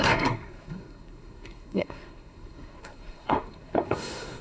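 Dishes and utensils handled on a kitchen counter: scattered knocks and clicks, the sharpest about three and a half seconds in, then a brief rustle near the end.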